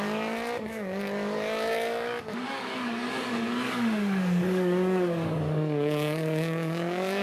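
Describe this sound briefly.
Rally car engines run hard on a tarmac stage. The engine note climbs under acceleration, drops sharply at each gear change, and falls away on braking, over and over as the cars take the hairpins.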